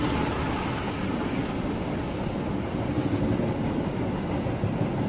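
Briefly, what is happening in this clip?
A Brantas passenger train passes straight through the station at speed.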